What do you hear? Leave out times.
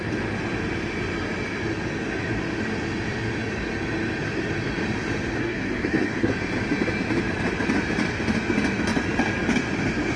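BNSF coal train's freight cars rolling past close by: a steady rumble and rattle of steel wheels on rail.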